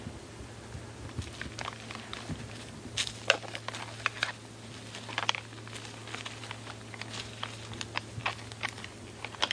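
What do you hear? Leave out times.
Irregular crunching and crackling of dry leaves and brush.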